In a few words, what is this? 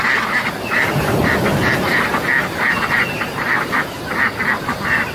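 duck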